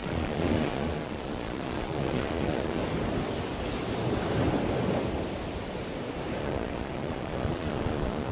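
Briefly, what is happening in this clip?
Surf washing onto a sandy beach.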